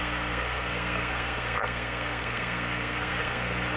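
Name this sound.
radio static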